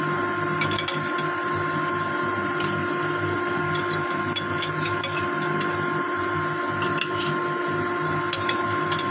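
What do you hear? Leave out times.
Metal spatula scraping and clicking against a wok as fish steaks are turned in sauce. A few short clicks come in clusters. Under it runs a steady hum of a small motor holding several fixed tones.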